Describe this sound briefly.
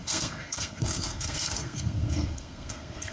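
Irregular scuffs and knocks of sneakers and body against a rough concrete wall as a person climbs it, hauling up onto the top on the elbows.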